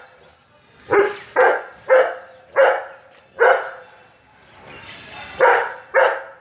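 Golden retriever barking: about eight barks, one at the start, a quick run of five about half a second apart, a pause, then two more close together near the end.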